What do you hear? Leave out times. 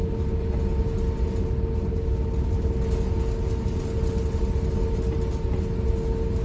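Steady cabin noise inside an Airbus A350-1000 airliner: a low rumble with a constant hum and a higher whine that hold level throughout.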